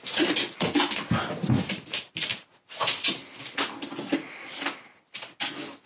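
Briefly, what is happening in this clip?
A dog scrambling after a laser dot on a vinyl tile floor, its claws clicking and skittering in quick irregular bursts, mixed with the dog's own vocal sounds.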